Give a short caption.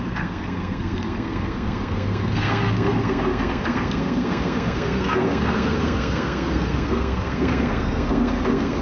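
Heavy dump truck's diesel engine running while it tips its load and pulls forward with the bed raised, rock spilling from the bed.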